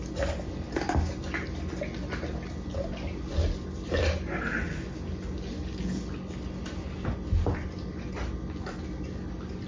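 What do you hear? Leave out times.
A pit bull-type dog licking and gnawing at a whole raw chicken, with scattered sharp clicks and knocks as it mouths the carcass.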